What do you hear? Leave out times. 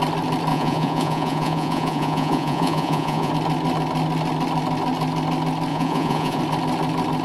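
Domestic sewing machine running steadily at speed without a break, its needle stitching free-motion embroidery through fabric held in a hoop under a darning foot.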